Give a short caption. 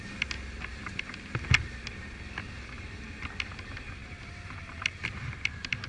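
Quad (ATV) engine running at low speed, its pitch stepping up and down with the throttle as it picks its way along a rough trail. Frequent sharp knocks and scrapes come from rocks and brush.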